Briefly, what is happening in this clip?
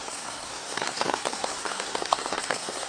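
Rain falling.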